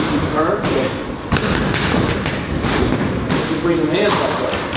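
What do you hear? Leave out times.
Scattered thuds of boxing-glove punches and shuffling feet on the ring canvas, with voices in the background.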